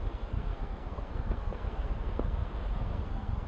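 Wind buffeting the microphone outdoors: an uneven low rumble with a faint hiss over it.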